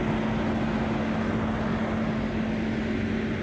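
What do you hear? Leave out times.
Parked diesel semi trucks idling close by.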